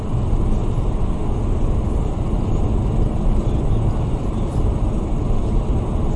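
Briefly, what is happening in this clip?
Car driving on a snowy road, recorded by its dash cam inside the cabin: a steady low rumble of tyres and engine.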